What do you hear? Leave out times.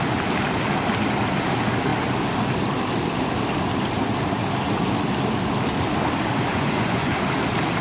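Muddy floodwater rushing down a rocky roadside ditch and spilling over rocks and a washed-out road edge.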